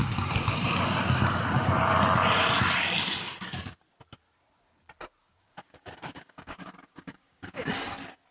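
HO-scale model train running on its track: a steady low hum and running noise from the small locomotive. It stops abruptly about three and a half seconds in, leaving only faint scattered clicks and a brief rustle.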